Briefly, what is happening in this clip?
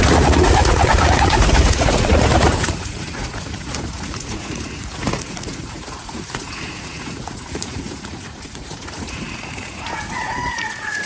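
A flock of pigeons cooing.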